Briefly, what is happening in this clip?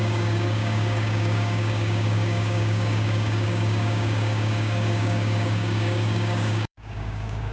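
The International 1256 tractor's diesel engine and the New Holland 790 corn chopper it pulls, heard from inside the cab as a loud, steady drone while chopping corn.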